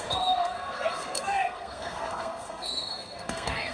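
Spectators' voices in a large gymnasium hall, with dull thuds about half a second in and again near the end, and a couple of brief high squeaks.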